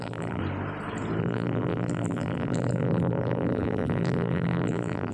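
A steady rush of flowing water, with an engine's hum swelling in over it, loudest about three seconds in, then fading away.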